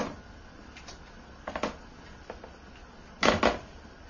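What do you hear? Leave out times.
Pieces of khinkal dough dropped one by one into a pot of hot broth: a series of faint, irregularly spaced soft plops and splashes.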